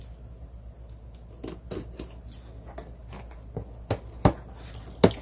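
A parcel being cut open with a sharp blade, with its packaging handled: soft scrapes and rustling, then three sharp clicks in the last two seconds, the last the loudest.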